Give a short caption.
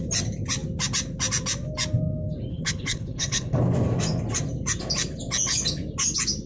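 Long-tailed shrike pecking dry feed pellets out of a plastic feed cup: a long run of sharp beak clicks and taps, coming in quick clusters.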